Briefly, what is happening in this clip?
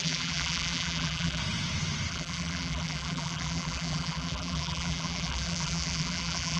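Jet airliner's turbofan engines running on the runway: a steady low rumble under a loud high hiss and whine.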